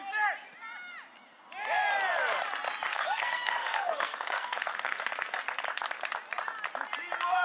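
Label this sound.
crowd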